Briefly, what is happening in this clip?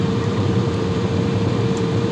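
Cabin noise of an Embraer E175 on the ground after landing: the steady drone of its General Electric CF34 turbofans at low power, with a held whine over a low rumble.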